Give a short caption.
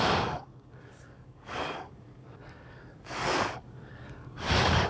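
A man breathing hard while doing dumbbell curls, heard close to the microphone.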